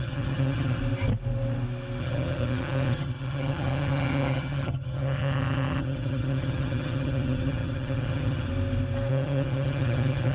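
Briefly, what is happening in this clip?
Tracked 400-plus horsepower stump destroyer's diesel engine running steadily under load while its hydraulic rotating head planes stumps and roots into chips.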